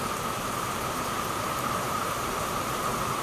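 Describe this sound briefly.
Heavy rain pouring down steadily on a rooftop garden of potted plants and tiles, an even, unbroken hiss.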